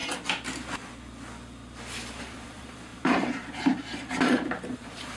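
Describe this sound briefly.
Hard objects clattering and knocking as they are handled.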